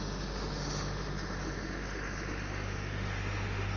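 Canal narrowboat's diesel engine running steadily as the boat passes close by, a low even hum, over the rushing wash of water stirred up by its propeller.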